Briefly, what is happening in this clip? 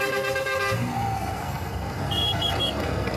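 Diesel farm tractor engines revving up and down again and again, with blaring horn blasts.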